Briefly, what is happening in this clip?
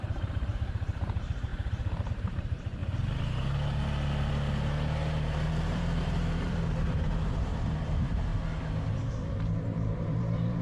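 Honda ADV150 scooter's single-cylinder engine running while riding.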